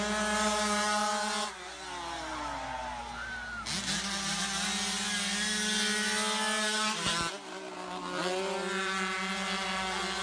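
Engines of 135cc racing motorcycles at high revs, held steady as the bikes go by. The note drops about one and a half seconds in, and again with a sharp break about seven seconds in, as the riders roll off for the corner, then picks up again.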